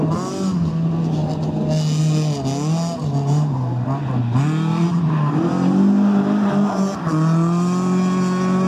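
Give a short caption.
FSO Polonez Caro rally car's engine revving hard, its pitch climbing and falling again and again as it is driven through gravel corners.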